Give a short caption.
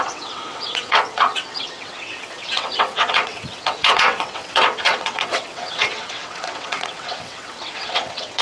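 Scattered small clicks and taps of hands handling wires and a trailer connector at a truck's bumper, with a few faint bird chirps.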